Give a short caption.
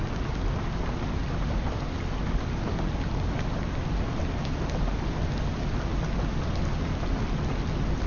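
Hard, near-freezing spring rain falling steadily, with single drops ticking through the constant hiss.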